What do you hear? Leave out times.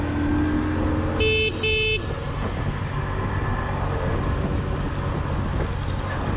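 Motorcycle engine running under way with road and traffic noise.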